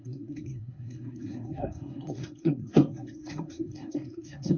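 Irregular clicks and taps of a dull kitchen knife cutting a raw chuck roast on a plate, with a louder knock about three seconds in and another near the end, over a faint steady hum.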